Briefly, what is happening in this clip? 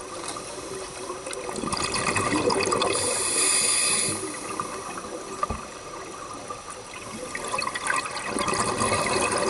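Scuba diver breathing through a regulator underwater.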